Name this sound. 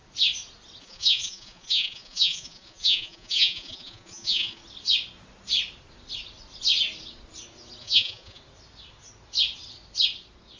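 house sparrow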